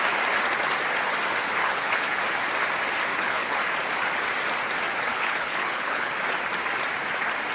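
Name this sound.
applause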